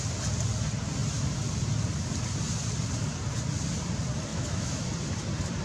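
Steady outdoor background noise: a low rumble with an even hiss above it, unbroken and without distinct calls or knocks.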